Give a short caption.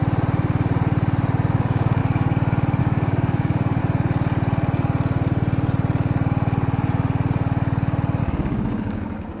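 John Deere Sabre riding mower's 16 hp Briggs & Stratton Vanguard V-twin engine running steadily.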